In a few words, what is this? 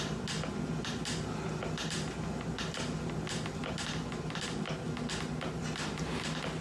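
clicking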